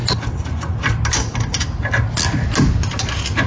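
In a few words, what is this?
impact wrench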